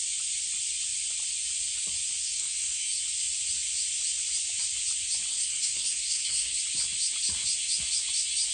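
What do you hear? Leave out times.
Steady summer chorus of cicadas.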